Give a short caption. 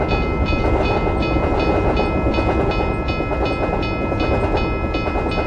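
Railroad crossing warning bell ringing rapidly and without pause over the rumble and clickety-clack of passing trains.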